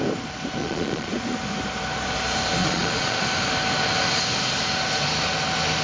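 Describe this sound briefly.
Air ambulance helicopter running on the ground: a steady turbine whine over a constant engine and rotor noise.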